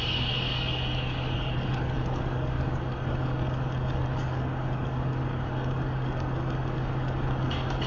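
Highway driving noise inside a car: a steady rush of tyre and wind noise with a steady low hum, which cuts off just before the end.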